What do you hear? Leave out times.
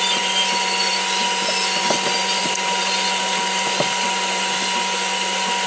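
A heated stippling tip being pressed into a polymer pistol grip.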